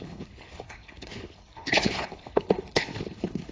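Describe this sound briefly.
A metal spoon scraping and clinking against a large metal basin as chopped vegetables and spiced meat are tossed together.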